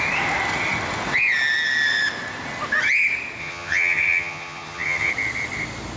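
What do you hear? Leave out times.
Shrill high-pitched warning tones sound several times over passing traffic.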